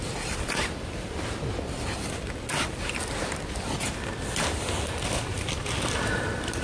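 A knife whittling a wooden stick, faint: three short sharp shaving strokes about two seconds apart.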